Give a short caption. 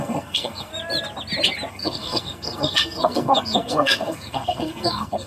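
Chicks peeping continuously in short, high chirps, while a mother hen clucks, louder and lower.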